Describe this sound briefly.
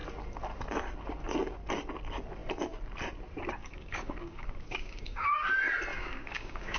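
Close-miked mouth sounds of biting and chewing braised intestine with lettuce: repeated wet, sticky smacks and crunchy clicks.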